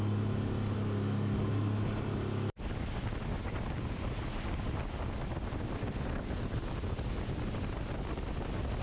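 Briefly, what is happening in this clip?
Boat engine running with a steady low hum.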